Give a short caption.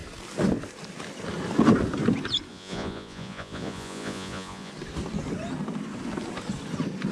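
Loaded canoe being dragged by hand through wet marsh grass and mud, its hull scraping and rustling through the grass in uneven surges with a few sharper knocks.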